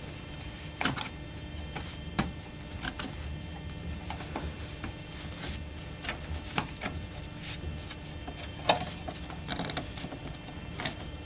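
Irregular light clicks and taps of a laptop's titanium base plate being handled and fitted back onto the bottom case, with a sharper click about half a second in, another about two seconds in, and another about eight and a half seconds in.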